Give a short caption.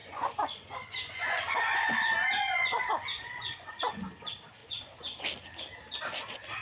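Chickens crowing and clucking, with several calls rising and falling.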